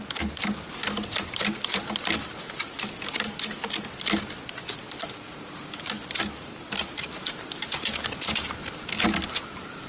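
Knife whittling a wooden stick: a run of short, sharp scraping strokes at an uneven pace of about two or three a second.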